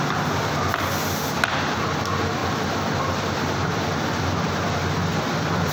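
Steady hum and noise of factory machinery, with one sharp click about one and a half seconds in.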